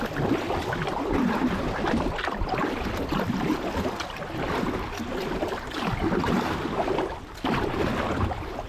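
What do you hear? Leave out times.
Kayak being paddled on a river: paddle blades dipping and splashing and water lapping at the hull, with an occasional sharp knock.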